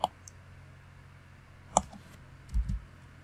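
A few faint, sharp clicks of a computer mouse and keyboard on a quiet desk, two clicks spaced well apart, followed by a couple of soft low thumps about two and a half seconds in.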